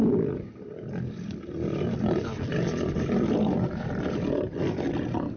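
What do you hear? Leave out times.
Several lions growling and snarling at each other as they squabble over a warthog carcass while feeding.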